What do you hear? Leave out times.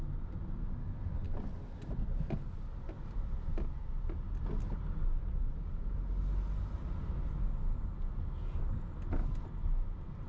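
Inside the cabin of an Audi A3 30 TFSI on the move: steady engine and road noise.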